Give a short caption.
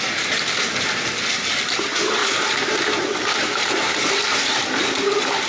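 Passenger train car running along the track, heard from on board: a steady rattling clatter with rapid, irregular clicks of the wheels on the rails.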